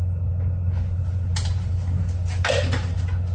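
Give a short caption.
Plastic supplement tubs being handled on a kitchen worktop.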